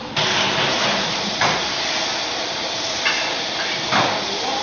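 A steady hiss that starts suddenly about half a second in, with a few soft knocks of utensils against a steel bowl on top of it.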